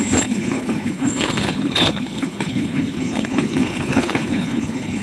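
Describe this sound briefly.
A diesel-hauled passenger train passing close by: a steady low rumble of the diesel-electric locomotive and coaches.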